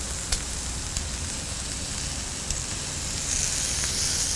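Oiled, skewered shrimp sizzling on a hot flat-top griddle: a steady hiss with a few small pops, growing a little louder about three and a half seconds in.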